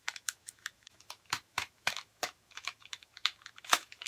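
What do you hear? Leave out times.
A small plastic candy wrapper crinkling and crackling in the hands as it is pulled and worked at to get it open, in many short, sharp bursts.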